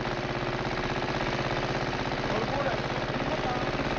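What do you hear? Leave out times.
Small gasoline-engine water pump running steadily at a well.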